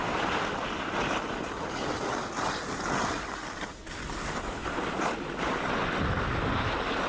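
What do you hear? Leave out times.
Skis carving down a groomed snow slope.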